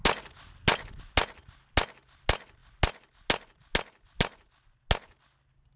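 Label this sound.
pistol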